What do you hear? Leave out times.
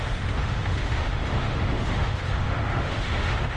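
Wind buffeting the microphone: a loud, steady, fluttering rumble with a hiss over it.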